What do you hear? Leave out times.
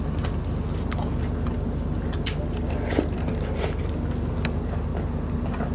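Close-miked eating sounds of people eating chicken adobo and rice with their hands: biting and chewing, with many short, scattered clicks over a steady low hum.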